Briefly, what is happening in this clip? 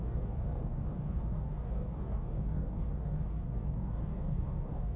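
Scania P410 truck driving on the road: steady engine drone with tyre and road noise.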